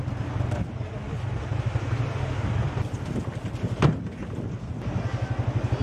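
An engine idling with a steady, rapid low pulse, and a single sharp knock about three and a half seconds in.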